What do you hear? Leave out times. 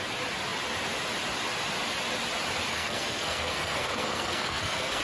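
HO-scale model trains running on a layout: a steady rumble of wheels rolling on the track.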